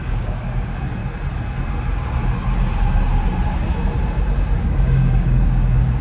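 Low, steady background rumble that grows a little louder about halfway through.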